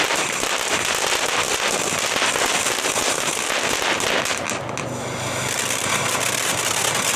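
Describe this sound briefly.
Phantom Fireworks 'Brew Ha Ha' fountain firework burning.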